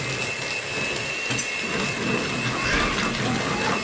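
Electric hand mixer running with its beaters whirring through muffin batter as milk and melted butter are beaten in. There is a steady high motor whine.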